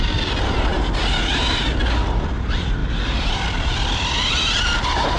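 Brushless electric RC cars running on asphalt, their high motor whine rising and falling as they speed up and slow down, louder toward the end, over a low steady rumble.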